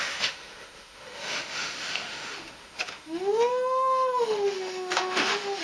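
Cardboard box flaps being pulled open, rustling with a few sharp clicks. About three seconds in, a woman starts humming one long note with her lips closed; it rises and then holds.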